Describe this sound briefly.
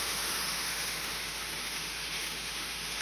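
Concrete mixer truck running, its engine humming under a steady rushing gush of wet concrete sliding down the chute into the trench.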